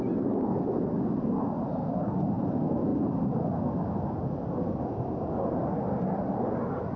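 Jet noise from Kawasaki T-4 jet trainers' twin turbofan engines flying aerobatics overhead: a steady, deep rumble that rises and falls slightly.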